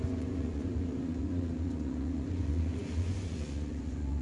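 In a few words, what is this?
car engine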